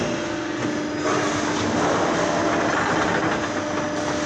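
Roll forming machine running, metal strip rattling through its forming roller stations over a steady hum, with louder clattering about three seconds in.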